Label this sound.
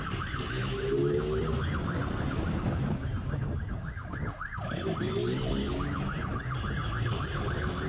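siren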